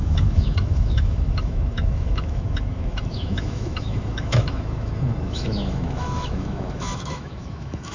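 Car moving slowly, heard from inside the cabin: a steady low engine and tyre rumble, with a light regular ticking about three times a second through the first half. The rumble eases off near the end.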